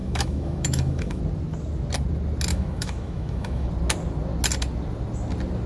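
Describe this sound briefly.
Irregular sharp metallic clicks and clinks of tools and parts being handled while a steering damper is fitted to an electric scooter, over a steady low rumble.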